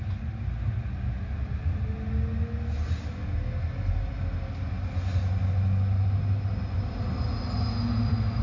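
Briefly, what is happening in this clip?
Basel tram in motion, heard from on board: a steady low rumble from the wheels and running gear.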